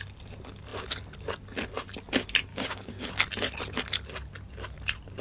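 Close-miked eating: chewing with irregular sharp, crisp crunches from bites of raw cucumber salad.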